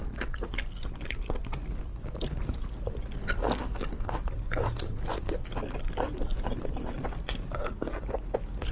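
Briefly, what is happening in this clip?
Close-miked chewing and biting as sea snails in chili oil are eaten, with many small irregular clicks and crunches throughout.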